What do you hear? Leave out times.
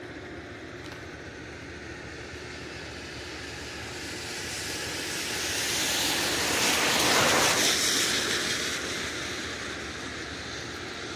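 Two vehicles pass on a wet road, their tyres hissing on the wet pavement.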